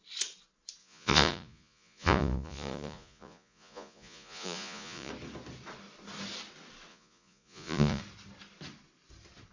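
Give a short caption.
Glass fibre tape being unrolled and handled in a plywood dinghy hull.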